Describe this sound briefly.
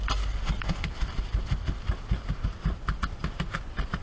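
Paper towel being pressed and dabbed over raw fish fillets on a paper-lined metal tray: a run of irregular small crinkling clicks and taps with low handling rumble underneath.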